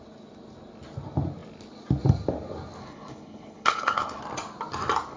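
Metal screw-top lids being put on glass jars of pickles and the filled jars handled on a wooden board: a few dull knocks, then a brighter metallic clatter about four seconds in.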